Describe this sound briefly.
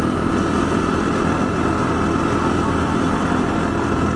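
Mini trail bike's small single-cylinder engine pulling under way at street speed, with wind noise.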